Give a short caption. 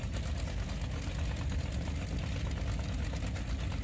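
Several Boss Hoss V8 motorcycle engines idling together, a steady, deep rumble.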